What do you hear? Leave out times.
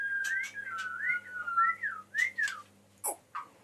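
White-rumped shama singing: phrases of fast repeated slurred whistled notes and higher single whistles, broken by short pauses, with sharp clicks scattered between the phrases.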